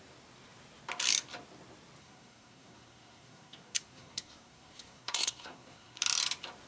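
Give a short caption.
Ratchet wrench turning a thread tap into a drilled hole in cast metal.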